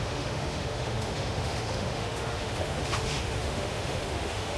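Outdoor background: a steady low rumble with scattered faint bird chirps.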